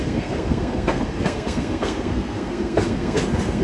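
Passenger train coach running along the track: a steady rumble with the wheels clicking over rail joints, the clicks coming in short uneven groups.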